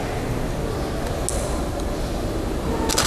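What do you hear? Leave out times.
Canon EOS 6D shutter clicking.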